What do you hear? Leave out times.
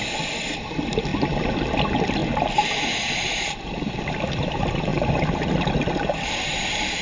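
Scuba diver breathing through a regulator underwater.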